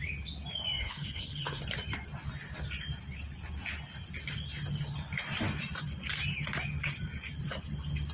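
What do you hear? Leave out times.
Cats and kittens crunching dry kibble off a tiled floor, heard as many short irregular clicks. Under them runs a steady high-pitched insect drone, with an occasional bird chirp.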